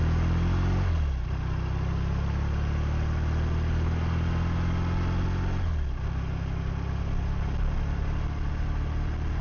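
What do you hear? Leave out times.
1967 Triumph Bonneville's 650 cc parallel-twin engine running under way.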